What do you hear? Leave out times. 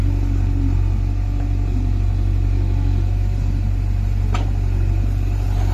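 Diesel engines of a JCB 3DX backhoe loader and a tractor running steadily with a deep hum while the backhoe digs and loads mud. A few clanks and knocks come from the working bucket.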